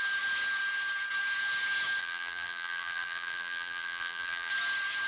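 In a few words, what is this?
whine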